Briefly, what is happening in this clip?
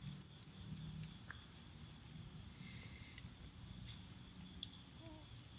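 Crickets chirping in a steady, high-pitched chorus, with a low hum underneath.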